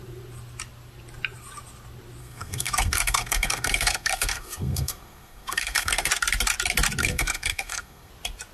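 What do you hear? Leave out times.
Keychron K3 low-profile mechanical keyboard with optical red linear switches being typed on, in bursts of rapid key clacks with short quiet pauses between.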